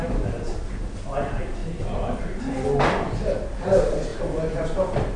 Jacksons of Reading, Reading, UK - Vintage tills before auction
In January 2014, Jacksons of Reading ceased trading and held an auction to sell off all the assets of the family-owned department store. It was a momentous, sad, historic occasion and involved opening the entire building up so that people could see all the items for sale on the evening before the auction. The whole building was opened up in ways it never previously had been, and I was able to record some of the sounds of the old furniture of Jacksons of Reading, such as these old wooden tills with bells inside.